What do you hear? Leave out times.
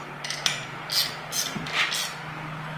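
Metal spanner clicking and clinking in quick, uneven strokes as it tightens the bolts clamping a steel end plate to an air suspension bag.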